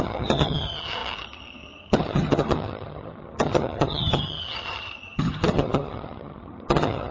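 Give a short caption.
Consumer firework cakes firing.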